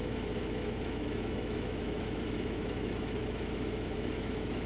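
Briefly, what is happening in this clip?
Scania OmniCity city bus heard from inside the cabin.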